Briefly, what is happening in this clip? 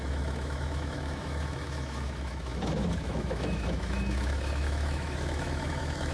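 Backhoe loader's diesel engine running steadily, with a couple of sharp knocks.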